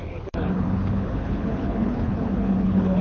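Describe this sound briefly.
A vehicle engine idling.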